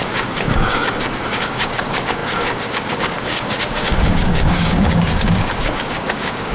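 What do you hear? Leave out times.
A wax applicator pad rubbing hand polish into a polished aluminum truck wheel around the lug nuts: a scratchy scrubbing made of many short, quick strokes.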